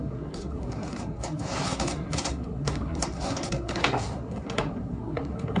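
A cat's paws and body brushing and stepping among objects on a cluttered counter: scattered faint clicks and taps, a brief rustle about one and a half seconds in, and a few sharper taps in the second half.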